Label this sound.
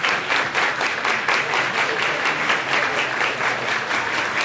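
crowd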